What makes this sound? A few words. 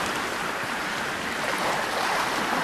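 sea waves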